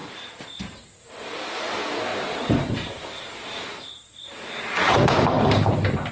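A freshly sawn beech board sliding and scraping across the log on a sawmill bed, with a knock about two and a half seconds in. The loudest scraping and knocking comes between about four and a half and six seconds in.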